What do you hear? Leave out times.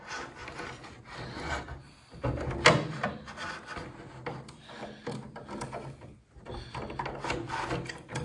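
Irregular rubbing, scraping and light knocking of a guide rod and long metal forceps against the wooden fuselage frame of a model airplane as a servo lead is worked through its holes.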